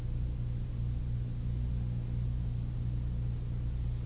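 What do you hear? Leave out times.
A steady low hum with faint hiss and no distinct events.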